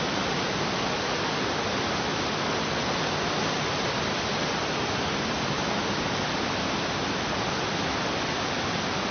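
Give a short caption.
Steady rushing of water.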